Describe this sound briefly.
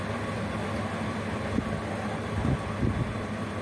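Steady mechanical hum, with a few faint clicks.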